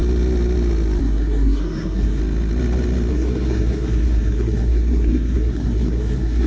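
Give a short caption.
Superbike engine running at low revs.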